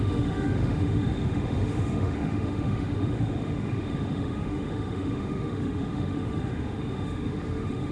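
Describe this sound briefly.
Cabin noise of a Boeing 757-300 rolling out on the runway after landing: a heavy rumble with a steady high jet-engine whine over it. It gets gradually quieter as the airliner slows.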